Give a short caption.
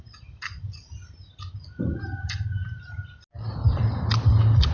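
Eating sounds close to the microphone.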